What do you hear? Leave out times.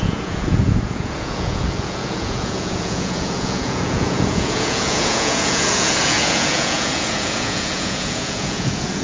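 Road traffic on a hill road.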